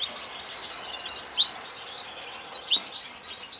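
Caged canaries chirping and twittering: a steady background of fast, high twittering, with a few short, sharp rising chirps standing out, the loudest about one and a half seconds in.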